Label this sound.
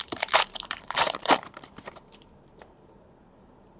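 card pack wrapper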